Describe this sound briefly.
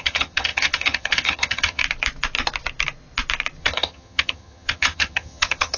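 Monsgeek M3W mechanical keyboard with V3 Cream Blue Pro switches and PBT keycaps, typed on in a fast, steady run of keystrokes. The typing grows sparser.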